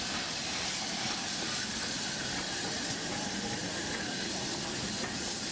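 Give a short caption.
Steam locomotive hissing loudly, with scattered knocks and clanks.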